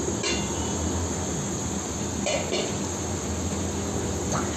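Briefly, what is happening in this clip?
Steel ladle clinking and scraping against a kadai as chicken curry is stirred.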